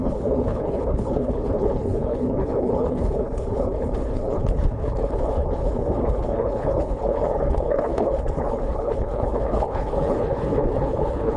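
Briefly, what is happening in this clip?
Steady rumble of wind and road noise picked up by a bicycle-mounted camera while riding on a wet road, with a few light knocks from the bike.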